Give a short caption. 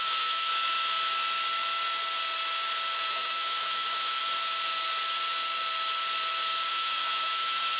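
Arbortech Mini Pro power carver running at a steady speed: a constant motor whine over a high hiss, with no rise or fall in pitch or level.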